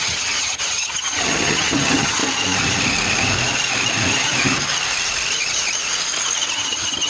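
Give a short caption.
Handheld power tool running almost without pause against a stainless steel sheet panel, with a steady high whine over rough metal noise.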